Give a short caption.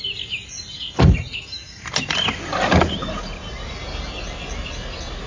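Outdoor ambience, a steady hiss with bird calls.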